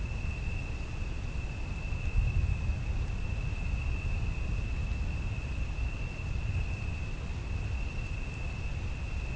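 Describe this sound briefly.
Crickets calling in a continuous, even, high-pitched trill, over a steady low rumble and a faint hiss of rain.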